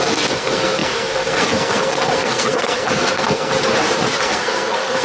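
Canvas backpack and gear bag being handled: fabric rustling with scattered small clicks from straps and buckles, over a faint steady hum.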